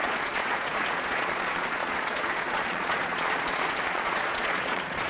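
Studio audience applauding steadily: many people clapping at once, an even patter of claps without a break.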